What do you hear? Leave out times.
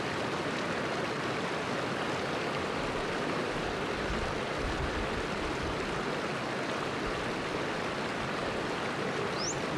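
Stream flowing steadily, an even water noise.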